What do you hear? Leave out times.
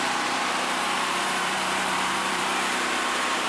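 Yamakoyo SH7000DXE generator's 13 hp single-cylinder gasoline engine running steadily on gasoline just after starting.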